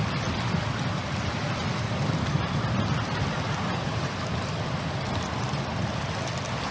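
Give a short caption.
Steady rushing noise of wind on a Video 8 camcorder's microphone and water washing along a passing Great Lakes freighter's hull.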